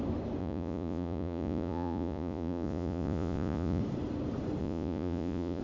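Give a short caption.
A freight train rolling along with a steady rumble.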